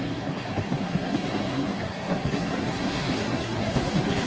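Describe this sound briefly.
Freight train of tank cars and open-top hopper cars rolling past: a steady rumble of steel wheels on rail with a rapid clickety-clack as the wheels cross rail joints.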